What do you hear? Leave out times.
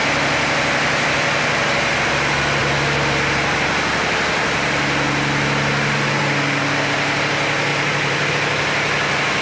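A fishing boat's inboard diesel engine running steadily, heard close up inside its engine room as a loud, constant mechanical din.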